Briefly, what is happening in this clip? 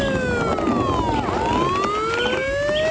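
Fire-truck siren wailing, slowly rising in pitch, holding, falling.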